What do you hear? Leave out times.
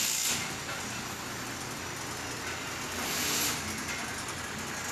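Heavy truck's diesel engine idling steadily.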